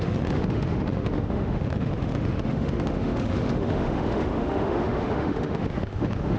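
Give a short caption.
Heavy wind noise buffeting the camera microphone on a moving KTM 690 SMC, with the bike's single-cylinder engine running underneath.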